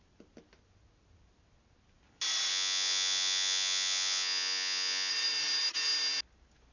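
18V cordless drill spinning a paddle mixer in a bucket of pigmented epoxy resin. It starts abruptly about two seconds in and runs steadily for about four seconds before stopping, its whine changing pitch partway through with a brief dip near the end.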